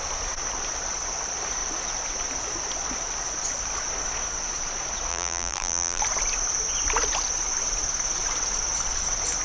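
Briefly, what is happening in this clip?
A chorus of insects keeps up one steady, high-pitched drone.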